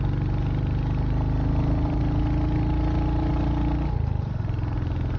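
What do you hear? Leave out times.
Royal Enfield 350 single-cylinder motorcycle engine pulling on a rough uphill trail.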